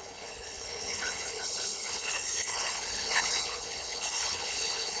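Freight cars rolling past on the track: a steady hiss of steel wheels on the rails that grows louder about a second in, with a couple of brief louder bumps.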